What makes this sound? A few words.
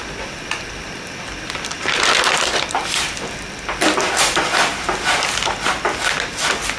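parchment paper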